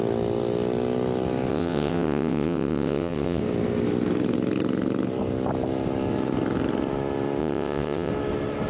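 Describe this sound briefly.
Motorcycle engine running on the road.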